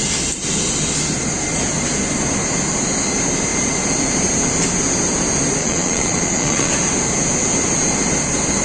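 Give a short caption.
Moscow Metro 81-760 train standing at the platform, its onboard equipment running with a steady hum and a constant high whine.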